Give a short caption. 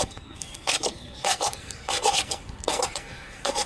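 A metal spatula scrapes and clacks against an iron karahi as noodles are stirred and tossed.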